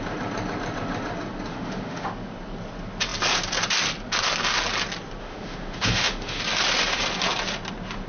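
A stiff sheet rustling in repeated bursts as it is handled over the fabric panel, starting about three seconds in. A single thump about five and a half seconds in as a steam iron is picked up or set down.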